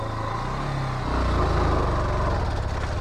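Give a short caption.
Motorcycle engine running under load while being ridden over a rough off-road track, its note rising and falling as the throttle is worked.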